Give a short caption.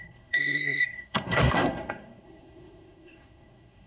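Microwave oven hum winding down as its timer runs out.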